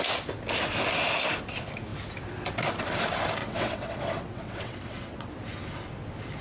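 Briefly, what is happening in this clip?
Unboxing handling sounds: a cardboard box being opened, a fabric drawstring bag rustling, and the thin aluminium panels of a folding camping-stove wind shield clicking and scraping against each other as they are handled and unfolded. Irregular sharp clicks and short rustles, with pauses between.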